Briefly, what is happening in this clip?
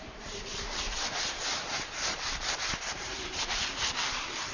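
A hand-held duster wiping chalk off a blackboard in a quick run of back-and-forth rubbing strokes.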